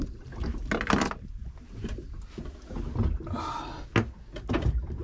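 Knocks and thumps of gear and feet on a fibreglass boat deck, several of them sharp, over a steady low rumble, with a brief hiss about three and a half seconds in.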